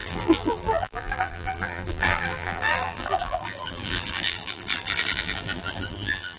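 Guinea fowl and turkeys calling over one another in a continuous, agitated clamour, with a short break about a second in.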